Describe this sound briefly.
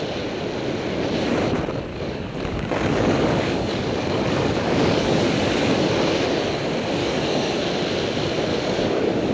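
Wind rushing over a helmet-mounted action camera's microphone, mixed with the hiss of snow under the rider sliding downhill.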